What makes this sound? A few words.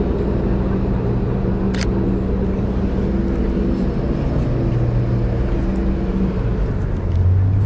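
reversing alarm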